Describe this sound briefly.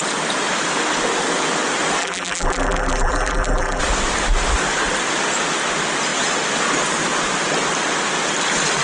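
Creek water rushing steadily past, an even wash of sound.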